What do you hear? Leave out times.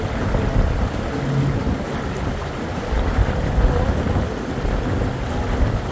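Wind buffeting the microphone on a moving cruise ship's open deck, a steady low rush with small gusts, with faint voices of passengers mixed in.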